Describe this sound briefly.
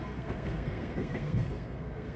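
Freight train wagons rolling past over a level crossing: a steady low rumble of steel wheels on rail, broken by occasional sharp clanks.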